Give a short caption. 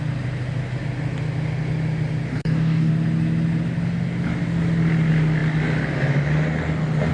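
Semi-truck's diesel engine running steadily.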